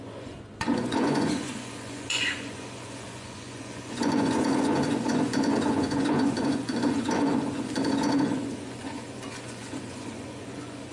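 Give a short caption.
Steel spoon scraping and pressing a paratha against a tawa in bursts of quick strokes.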